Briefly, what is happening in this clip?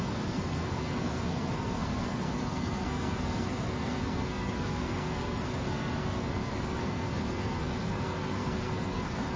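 Heavy farm machinery running steadily.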